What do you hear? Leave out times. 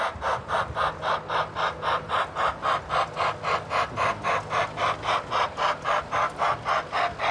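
Park road train passing.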